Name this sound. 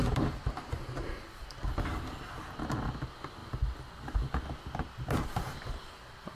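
shrink wrap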